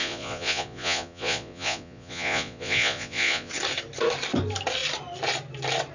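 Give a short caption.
A plastic spoon scooping ground sugar from a plastic tub and tapping on the rim and the blender jar: a run of irregular light scrapes and clicks.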